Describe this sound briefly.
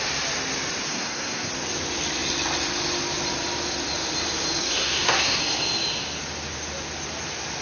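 Road traffic.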